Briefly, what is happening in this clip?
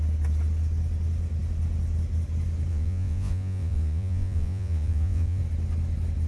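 1970 Plymouth Barracuda's 440 Six-Barrel V8 idling steadily, heard from inside the cabin as a low, even drone, with a few faint clicks.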